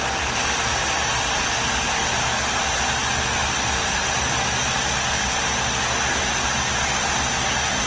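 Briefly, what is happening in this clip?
Flex XFE 7-12 80 three-inch polisher running at an even speed with an orange foam cutting pad, working coarse cutting compound into clear coat: a steady motor whir with an even hiss that does not change.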